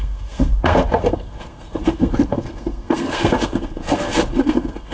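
Wooden knocks, clatter and rubbing as a small storage locker in a wooden sailing dinghy is opened and handled, with sharp knocks about a second in and again around three seconds in.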